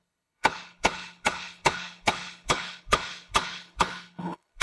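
Steel hammer blows on the outer tie rod end and steering knuckle, struck to knock the tie rod end's taper loose. Ten sharp blows with a short metallic ring, about two and a half a second, with a short pause before the last one.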